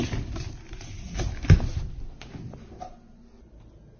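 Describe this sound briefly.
A small knife cutting along the packing tape of a large cardboard box, with the tape tearing and the cardboard rustling and knocking as it is handled.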